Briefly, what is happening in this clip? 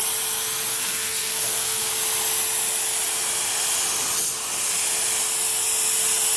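LVLP spray gun hissing steadily with compressed air while spraying clear coat onto a car door panel, with a thin steady tone underneath.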